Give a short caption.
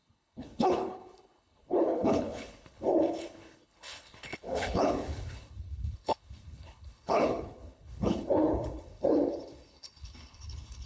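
Boerboels barking in play: deep barks in clusters of two or three, about a dozen in all, with short pauses between.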